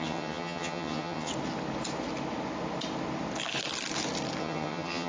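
A crunchy bite into a raw jalapeño pepper, a single loud crunch about three and a half seconds in.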